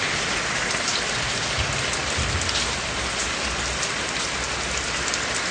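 Steady light rain falling on a wet paved street, with many fine drop ticks through an even hiss.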